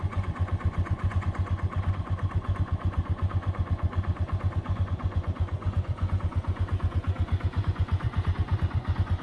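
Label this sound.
motorcycle engine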